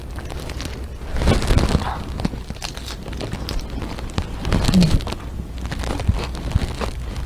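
A crisp lettuce-leaf wrap of sautéed spinach and mushrooms bitten into close to the microphone, with a loud crunch about a second in, then crunchy chewing.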